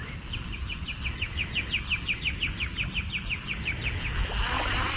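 A songbird's trill: a rapid run of about twenty short, falling notes, about five a second, lasting nearly four seconds. A brief rush of noise follows near the end, over a steady low rumble.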